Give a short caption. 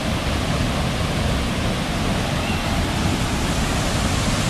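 A powerful waterfall pouring into its plunge pool.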